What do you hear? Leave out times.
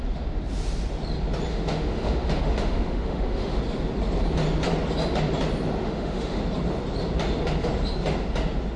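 New York City subway train running.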